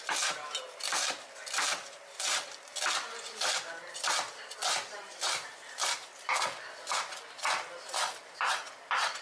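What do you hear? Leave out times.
Chef's knife chopping fresh dill, parsley and mint on a bamboo cutting board.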